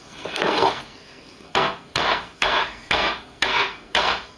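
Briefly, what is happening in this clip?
Claw hammer tapping small nails into the wooden back of a picture frame to fix a metal picture hanger.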